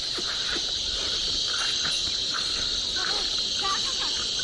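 Steady high-pitched chorus of insects in the fields, with faint short calls scattered through it.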